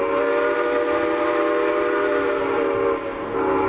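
Train whistle sounding a long, steady multi-tone blast that breaks off briefly about three seconds in and then sounds again.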